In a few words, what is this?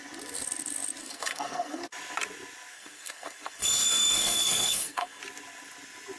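angle grinder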